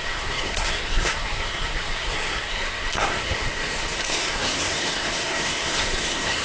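Steady drone of the air blower feeding the bloomery furnace through its pipe, with a low hum under it. Several sharp clicks and knocks cut through it, the clearest about a second and a half and three seconds in.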